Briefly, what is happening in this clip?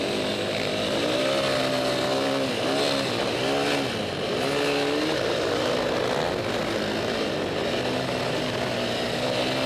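Can-Am DS450X quad's single-cylinder four-stroke engine, heard close up, revving up and down repeatedly under load, with a steady rush of wind noise over it.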